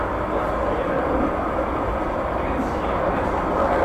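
Steady running noise of a tram in motion, heard from inside its passenger cabin.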